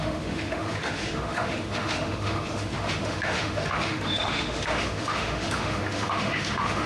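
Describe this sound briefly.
Mini pig eating, with wet irregular smacking and chewing clicks as it takes food off the floor.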